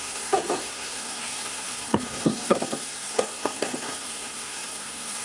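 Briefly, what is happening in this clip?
Sliced shiitake mushrooms sizzling in hot oil in a stainless steel pan, a steady hiss.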